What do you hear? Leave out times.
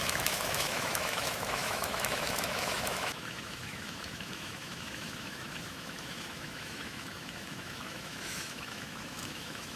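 Mutton curry sizzling and cooking in a kadai.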